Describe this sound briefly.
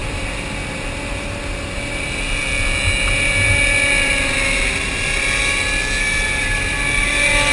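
Small electric RC helicopter (Align T-Rex 250 in a Hughes 500E scale body) in flight, its motor and rotor giving a faint high whine.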